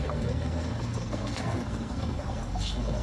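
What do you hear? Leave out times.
Shallow stream water trickling and running over rocks.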